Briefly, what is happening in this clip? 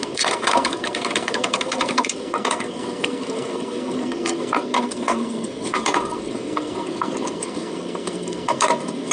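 Scattered bursts of short metallic clicks and clinks from a socket tool turning the nuts down onto the fuel pump hanger's studs, snugging them in turn.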